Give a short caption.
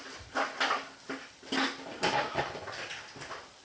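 Plastic clatter from a small plastic toy bin and its lid being handled, opened and set down: a handful of separate sharp knocks with quiet between them.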